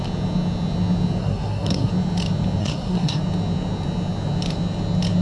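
Wrench clicking on the fuel injection pump's mounting nuts as they are locked down: a few short, irregular metal clicks, some in quick pairs, over a steady low hum.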